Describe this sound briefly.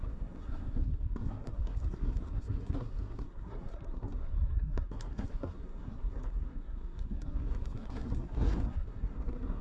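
Mountain bike riding along a dirt trail: tyre noise on the dirt with frequent sharp knocks and rattles from the bike over the ground, and wind buffeting the action camera's microphone.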